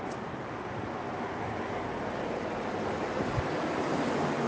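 Steady rushing background noise, like air or wind on the microphone, growing slightly louder over a few seconds.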